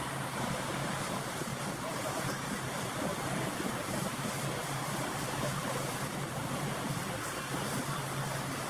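Pontoon boat's motor running steadily while under way, a constant low hum under a steady rush of water and air noise.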